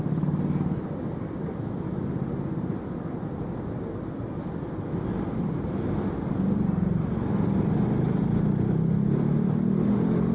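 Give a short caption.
Street traffic: passing cars and motorbikes, a low rumble that swells and fades as vehicles go by.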